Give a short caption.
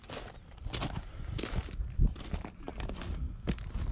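Footsteps crunching on gravel.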